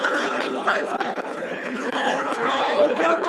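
Crowd of spectators chattering and calling out: many voices overlapping in a steady babble.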